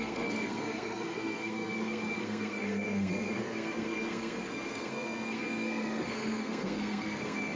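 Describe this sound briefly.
Kirby Sentria upright vacuum running over carpet.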